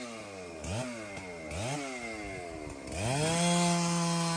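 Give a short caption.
Husqvarna two-stroke chainsaw idling.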